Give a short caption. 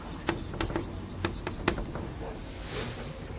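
Writing on a board: scattered light taps and short strokes of the writing tool.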